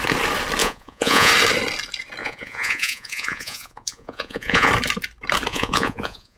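Granules from a cut-open instant cold pack poured out of the pack's plastic bag into a plastic bowl. It comes as an irregular run of clinking clatter and crinkling plastic, loudest about one and a half seconds in.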